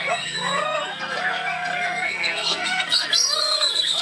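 Many caged songbirds singing at once in a dense tangle of whistles and warbles, with a white-rumped shama (murai batu) among them. About three seconds in, a loud high whistle rises and breaks into a fast quavering trill.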